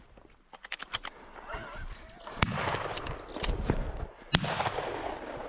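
Shotgun shots: one at the very start, then two louder ones about two and a half and four and a half seconds in, each trailing off in an echo.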